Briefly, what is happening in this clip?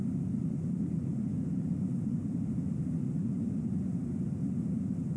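Steady, even low rushing noise that holds the same level throughout, with no distinct chewing, calls or knocks standing out.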